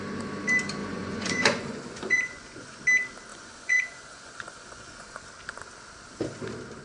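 Panasonic inverter microwave oven running with a steady hum, then a beep and a click as the door is opened and the hum stops. Three short beeps follow about a second apart, then small handling clicks, and the door clunks shut at the very end.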